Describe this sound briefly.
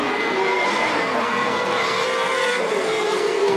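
Several kartcross buggies racing together, their high-revving 600 cc motorcycle engines rising and falling in pitch over one another as they accelerate and brake through the corners.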